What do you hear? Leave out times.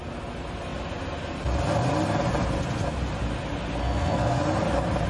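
Audi RS6 (C8) 4.0-litre twin-turbo V8 with catted downpipes and a resonator delete, running stationary and free-revved again and again in a concrete parking garage.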